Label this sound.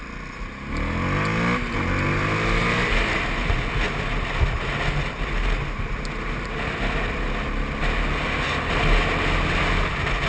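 motorcycle engine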